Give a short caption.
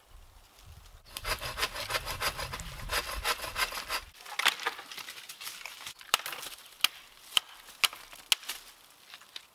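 Dry dead wood being cut and broken up by hand.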